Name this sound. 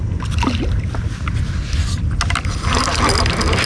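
wind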